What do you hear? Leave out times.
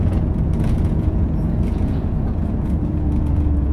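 Inside an Optare Solo SR midibus on the move: steady low rumble from the engine and road.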